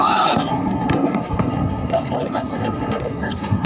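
Pickup basketball game on a concrete court: a loud shout in the first half-second, then quick footsteps and scattered sharp knocks, with faint voices calling in the background.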